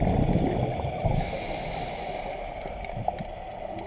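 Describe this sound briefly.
Scuba regulator breathing heard underwater.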